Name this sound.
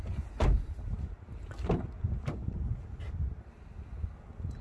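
car door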